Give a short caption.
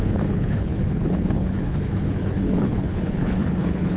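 Snowmobile engine running steadily under the rider at trail speed, with wind buffeting the microphone.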